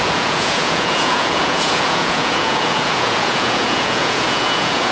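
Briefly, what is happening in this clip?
Toyo Rapid Railway 2000 series electric train running past an underground platform: a steady rumble and rush of noise with faint whining tones that wander in pitch.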